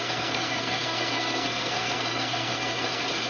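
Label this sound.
lathe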